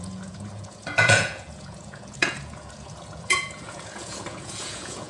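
Metal ladle stirring thick curry in a large metal pot, clinking and knocking against the pot several times with a brief metallic ring, the loudest about a second in. After the clinks comes a soft swishing of the gravy being stirred.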